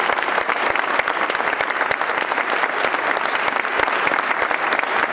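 An audience applauding: many hands clapping in a dense, even patter.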